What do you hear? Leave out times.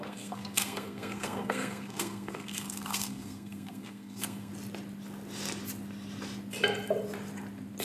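Beer poured from a can into a glass mug.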